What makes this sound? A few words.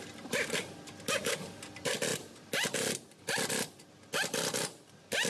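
impact wrench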